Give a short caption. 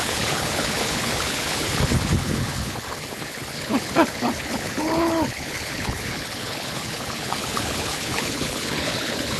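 Heavy hailstorm: hailstones and rain falling hard on paving and parked cars in a steady, dense hiss.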